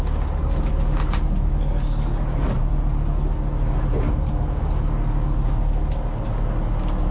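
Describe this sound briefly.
Steady low drone of the yacht's machinery, heard inside a cabin while under way.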